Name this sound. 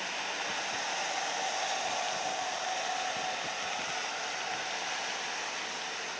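jet engine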